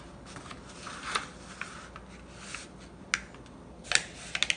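A sheet of paper rustling and crinkling as it is folded corner-down and smoothed flat by hand, with scattered sharp crackles, the loudest cluster about four seconds in.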